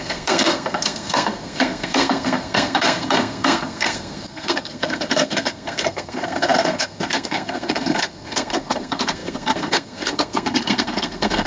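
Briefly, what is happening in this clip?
Screwdriver turning out the screws of the plastic back case of a Sony CFS-W600 boombox: a run of sharp, irregular clicks and scrapes.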